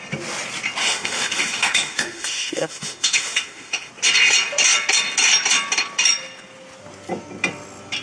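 Runs of quick metallic clicks and clinks as steel lug nuts are threaded onto the wheel studs to hold a new drilled and slotted brake rotor against the hub. The densest run comes in the middle, and the clicks thin out near the end.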